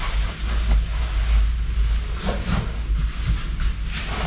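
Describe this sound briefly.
Rustling of a down coat and backpack being put on and handled, with a few small knocks, over a steady low room hum.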